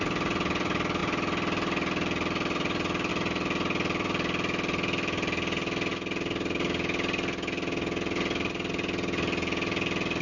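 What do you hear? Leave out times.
Boat engine running steadily under way.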